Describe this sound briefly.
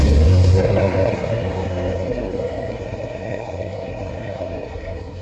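Union Pacific diesel locomotive rumbling past.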